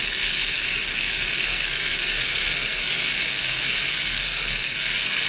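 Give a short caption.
Steady in-flight noise of a motorglider heard from a wing-mounted camera: rushing airflow over the wing with a constant low engine and propeller drone beneath it.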